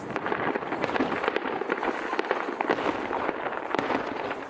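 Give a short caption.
Aerial fireworks shells bursting: a dense, unbroken run of bangs and crackles.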